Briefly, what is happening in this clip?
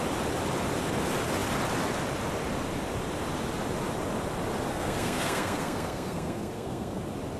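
Ocean surf.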